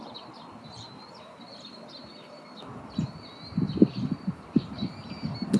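Small birds chirping faintly and repeatedly, a thin high-pitched twittering, with irregular low rumbles in the second half.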